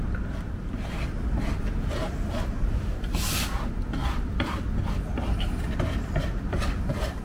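Wood glue being squeezed from a bottle and spread by hand over a plywood strip: a run of short, irregular rubbing strokes on the wood, the loudest and longest about three seconds in.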